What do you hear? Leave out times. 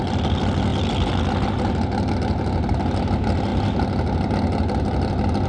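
Formula offroad racing car's engine running hard.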